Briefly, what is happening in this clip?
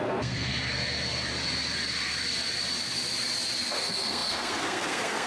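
Twin jet engines of a MiG-29K fighter running on a carrier deck.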